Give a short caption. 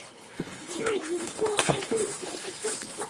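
Children's voices, with a few sharp knocks and scuffs of hands and feet on a wooden plank trailer deck as a boy climbs onto it and crawls across.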